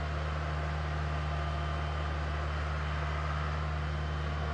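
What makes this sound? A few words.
skid steer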